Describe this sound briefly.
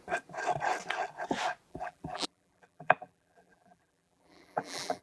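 Hardwood strips being handled during a glue-up.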